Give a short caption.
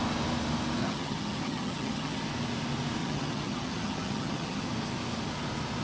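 Steady whirring hum of a ventilation fan, with a constant low drone under an even rushing noise.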